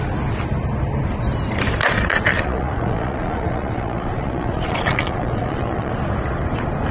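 A quick run of three sharp clacks about two seconds in, and a couple of fainter clicks a few seconds later, over a steady low outdoor hum.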